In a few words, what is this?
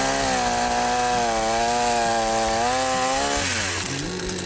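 chainsaw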